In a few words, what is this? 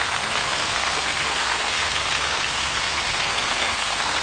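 rain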